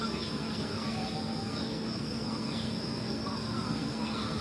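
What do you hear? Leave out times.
Ambience of a steady high insect drone with birds chirping in short repeated phrases, over a steady low hum.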